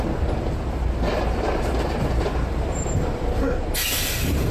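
Double-decker bus heard from inside, its engine and drivetrain giving a steady low rumble as it draws up behind a car at a red light. About four seconds in comes a short, loud burst of air hiss from the bus's air brakes as it comes to a stop.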